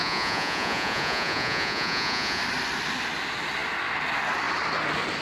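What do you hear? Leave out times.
Wind and tyre noise from riding in a moving vehicle along a wet road.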